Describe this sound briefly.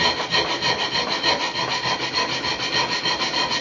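Needle file rasping back and forth across the steel spine of a knife blade held in a vise, cutting decorative notches: fast, even scraping strokes with a steady ringing note through them. The filing stops briefly several times.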